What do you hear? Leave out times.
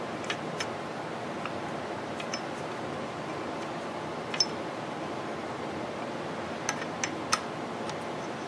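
Scattered light metallic clicks and ticks as an aluminium DRO read-head bracket is shifted by hand against a lathe carriage and a hex key is fitted to its screw, over a steady background hum.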